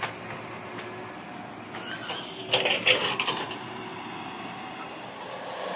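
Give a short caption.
Komatsu PC200 hydraulic excavator's diesel engine running under load, with sharp clanks and knocks from the working machine.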